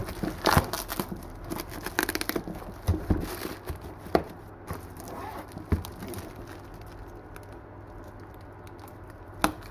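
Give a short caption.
Small spring snips cutting, and hands tearing and crinkling the plastic wrapping and tape of a parcel.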